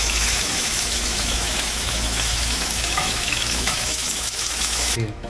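Steady rush of flowing water, a dense hiss with a low rumble, that cuts off suddenly almost five seconds in.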